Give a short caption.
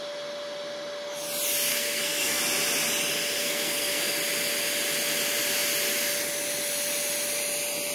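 Shop vacuum running steadily with a constant motor whine, sucking sand from a storage box.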